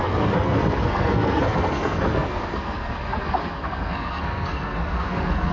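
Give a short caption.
Passenger coaches of a diesel-hauled express rolling past, their wheels clattering on the rails.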